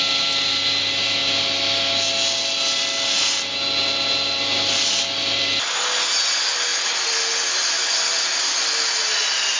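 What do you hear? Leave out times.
Woodworking power saws cutting wood.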